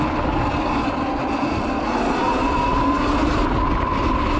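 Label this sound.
electric motorcycle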